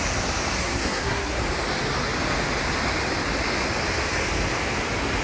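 Steady rush of a waterfall and the stream pouring over the rocks below it.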